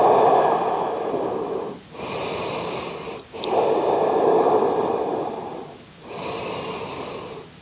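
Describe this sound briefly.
A woman breathing slowly and deeply during a held yoga stretch, each breath clearly audible. The breaths in and out alternate with short pauses between them, about two full breath cycles.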